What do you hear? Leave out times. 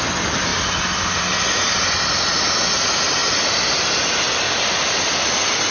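2000 Ingersoll-Rand HR2 900/350 portable air compressor running under its diesel engine on a test run. A loud, steady low hum lies under a broad rushing noise.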